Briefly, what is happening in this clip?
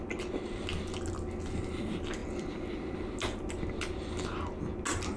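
Close-up chewing and biting of pizza topped with pork and beans: many short wet mouth clicks and smacks over a steady low hum.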